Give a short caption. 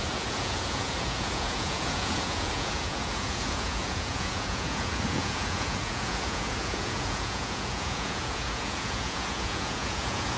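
Steady rushing of sea water churned up in a ship's wake, with a heavy low rumble underneath.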